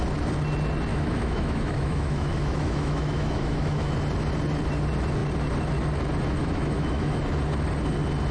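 Quest Kodiak's PT6A turboprop engine and propeller droning steadily on final approach, with an even low hum and no change in power.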